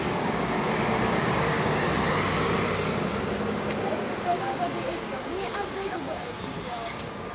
a lamp post spreading glitchy noise. kids talking, trafic
Poznań, Poland, 21 December 2012